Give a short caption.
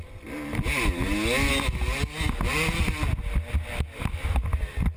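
Motocross bike engine revving up and falling back again and again as the rider works through the track, heard through a loosely mounted helmet camera that adds constant knocking and buffeting over the engine.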